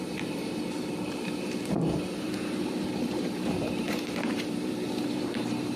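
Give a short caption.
Ragdoll kittens playing against a foil duct tube and a rug: scattered light ticks, scratches and crinkles over a steady low hum.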